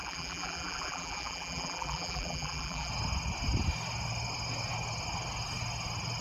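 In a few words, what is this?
insects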